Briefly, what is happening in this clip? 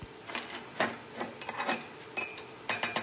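Slag being knocked off a 7018 stick-weld bead on steel plate with a chipping hammer: scattered metal knocks.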